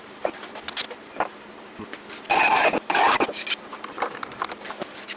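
A 10 mm mild steel plate being handled and taken out of the milling machine vice, with light clinks and knocks, and a loud scraping rub of metal on metal for about a second, starting about two seconds in.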